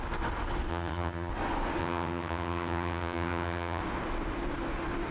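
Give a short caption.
Boeing 787-9's GEnx-1B turbofan jet engines running at idle while the airliner holds nearly still: a steady, even rush of jet noise with a constant held note.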